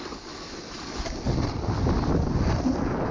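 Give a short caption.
Wind rushing over the action camera's microphone while snowboarding downhill, mixed with the hiss and scrape of the snowboard on packed snow. The rush surges and eases as the rider speeds up and carves.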